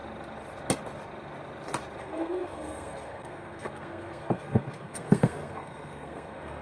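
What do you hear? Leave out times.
Spoons clinking and scraping on plates as children eat: scattered, irregular sharp clicks and knocks over a steady low background noise.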